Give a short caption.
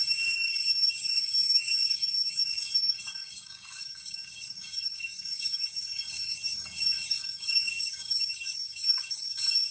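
A chorus of insects in the trees, droning at several high pitches with a fast steady pulse that runs on without a break.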